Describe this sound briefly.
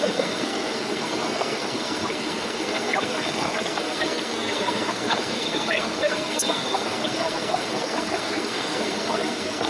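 Lucas horizontal boring mill running in its high spindle range while an end mill makes a continuous milling cut along a metal bracket. A steady machine drone and faint whine, with many small ticks of chips striking the table.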